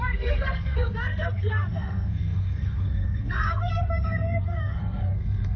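Two women's high-pitched voices squealing and exclaiming in nervous excitement, strapped into a slingshot thrill ride, with a steady low rumble underneath.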